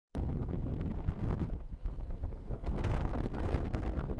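Wind buffeting the microphone aboard a ski boat running at speed, over the boat's engine and rushing water. It starts abruptly after a fraction of a second of silence.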